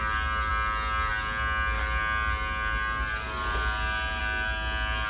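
Electric dog-grooming clippers fitted with a #15 blade, running with a steady hum as they shave a puppy's throat and cheeks against the grain.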